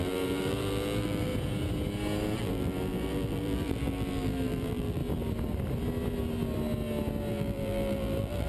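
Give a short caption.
2009 Yamaha R1 sportbike's inline-four engine on track, its note climbing under hard acceleration through the gears and dropping off for the corners several times over, with heavy wind rush over the onboard microphone.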